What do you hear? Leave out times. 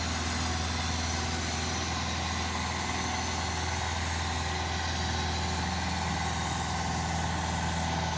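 Compact tractor engine running steadily at low speed as the tractor drives an ice-resurfacing unit across the rink, with a constant low hum.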